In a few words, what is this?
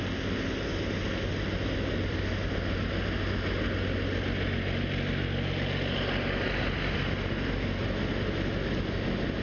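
engine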